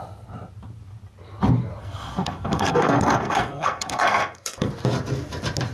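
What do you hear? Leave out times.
Handling noise from parts being refitted inside a washing machine cabinet.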